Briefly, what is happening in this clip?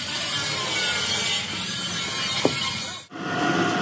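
Workshop machinery running.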